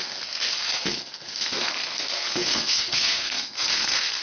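Gift wrapping paper being torn and crinkled by hand, a run of rustles and rips, loudest about three seconds in.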